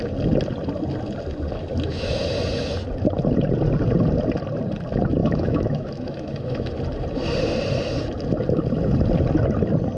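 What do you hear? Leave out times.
Scuba diver breathing through a regulator underwater.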